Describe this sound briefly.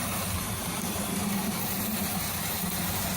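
Z-scale AZL SD40-2 model locomotive running on its track: the faint, steady whir of its small motor and the light rattle of its wheels on the rails, under a low hiss.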